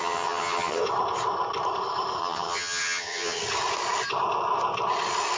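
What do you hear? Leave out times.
Electric motors of a toy-scale Huina RC dump truck and RC excavator whining steadily.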